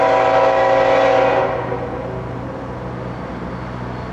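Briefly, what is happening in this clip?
An approaching GE ET44AC freight locomotive with a rumble that grows louder throughout. Its horn sounds two long blasts.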